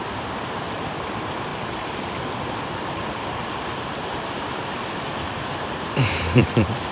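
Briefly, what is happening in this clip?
Steady rush of a flowing stream.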